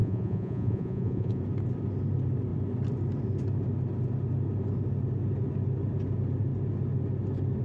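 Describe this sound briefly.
Steady low drone of an ATR 42-500's twin turboprop engines and propellers, heard inside the cabin in cruise.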